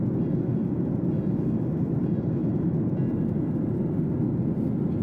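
Steady cabin noise of an airliner in cruise flight: the even, low drone of the engines and the air rushing past the fuselage, heard from a window seat.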